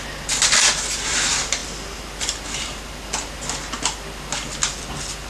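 Silicone spatula spreading thick fudge mixture in a parchment-lined loaf tin: irregular soft scrapes and taps, with the baking paper rustling, about one or two a second.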